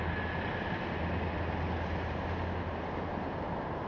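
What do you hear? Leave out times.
Ocean surf breaking and washing up a sandy beach.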